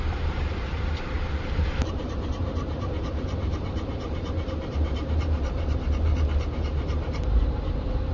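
Labrador panting over the steady low rumble of a moving car, with wind noise.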